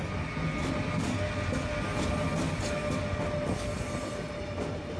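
Korail 8200-class electric locomotive and its passenger coaches passing close by, wheels clattering over the rail joints with scattered sharp clicks, while a steady high tone runs through.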